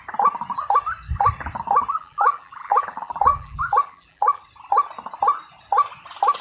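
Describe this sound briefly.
White-breasted waterhen calls.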